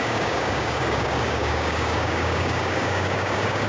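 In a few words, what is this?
stream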